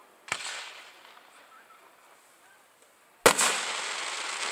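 Aerial fireworks exploding: a sharp bang about half a second in, then a louder bang about three and a half seconds in, followed by a long crackling hiss.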